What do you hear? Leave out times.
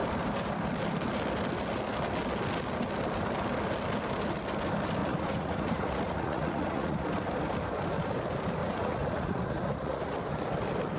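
Royal Enfield Bullet 500 single-cylinder engine running steadily as the motorcycle is ridden, under a constant rush of noise.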